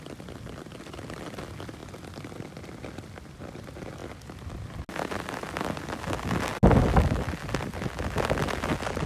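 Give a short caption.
Rain pattering steadily on leaves and the ground, a dense crackle of drops.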